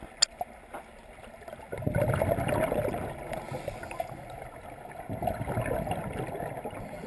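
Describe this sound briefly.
Scuba diver breathing through a regulator, heard underwater.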